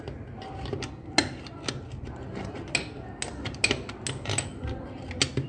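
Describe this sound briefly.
Pliers clicking and scraping on the metal fixing nut and threaded rod of a loose basin mixer tap as the nut is tightened: many irregular, sharp metallic clicks.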